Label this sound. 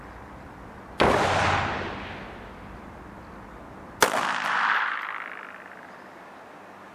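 pistol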